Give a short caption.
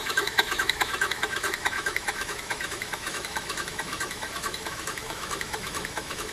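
Homemade low-temperature-difference Stirling engine running, its moving parts making a light, rapid mechanical ticking.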